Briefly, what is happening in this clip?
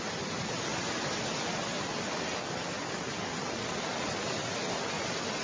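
Flash floodwater rushing past as a torrent.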